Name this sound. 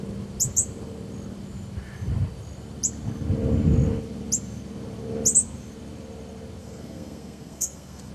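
cardinal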